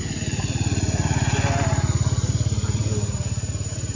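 A motorcycle engine passing by, growing louder to a peak about two seconds in and then fading.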